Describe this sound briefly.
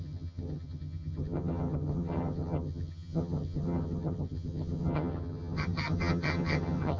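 Ducks and geese calling: repeated quacks and honks as a flock works toward the decoys.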